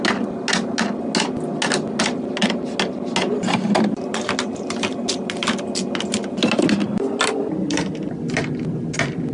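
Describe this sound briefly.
Plastic and glass kitchen containers being handled on a countertop: irregular clicks, taps and clatters.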